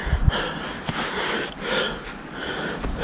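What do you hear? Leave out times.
Heavy breathing.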